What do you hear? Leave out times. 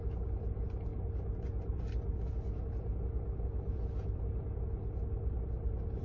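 Truck's diesel engine idling, a steady low rumble with a constant hum, heard from inside the cab.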